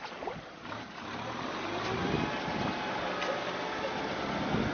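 Shallow muddy water sloshing and splashing as people wade through a flooded rice field and grope in the mud by hand. The sound grows louder about a second in, with a couple of sharp splashes and some wind on the microphone.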